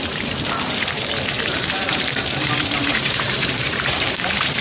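Outdoor city street ambience: a steady hiss with a dense patter of small ticks that thickens after about two seconds, and faint voices of passers-by.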